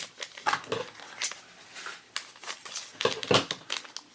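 Black foil pouch being crinkled and torn open by hand to get at an enamel trading pin, a run of irregular crackles and rustles.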